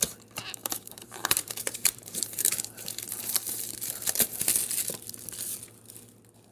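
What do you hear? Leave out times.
Cellophane wrapping crinkling and tearing as it is pulled off a stack of trading cards by hand, in uneven bursts.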